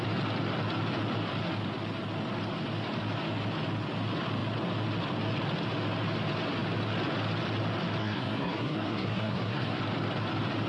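Northrop P-61 Black Widow's twin Pratt & Whitney R-2800 radial engines running at taxiing power, a steady low drone.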